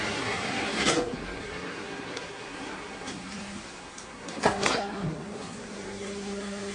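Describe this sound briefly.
A hydraulic elevator runs with a steady multi-tone hum as the car travels.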